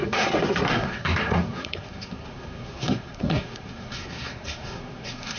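Cardboard printer box being handled and scraped against the table for about a second and a half, then two sharp clicks a little after two and a half seconds in, followed by faint scratching as a blade works at the packing tape on top of the box.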